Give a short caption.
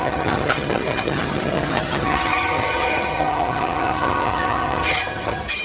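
Locomotive horn sounding from the head end of a passing freight train in four blasts, long, long, short and long, the pattern of a grade-crossing signal. Under it, and on after it, the steady rumble and clatter of hopper cars rolling by close at hand.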